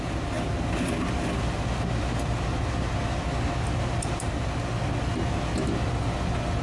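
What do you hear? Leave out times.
Steady low machine hum with scattered clicks and knocks of hands handling the laser cutter's switch panel and power cable.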